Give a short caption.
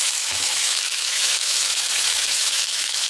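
Sliced garlic, onion, red chilies and tomato sizzling in hot oil in a stainless steel wok as they are stir-fried until wilted, with a few sharp clicks of the utensil against the pan.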